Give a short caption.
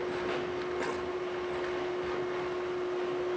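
Westinghouse R68 subway car heard from inside as it slows along a station platform and comes to a stop, with a steady hum under the running noise and a few sharp clicks and rattles.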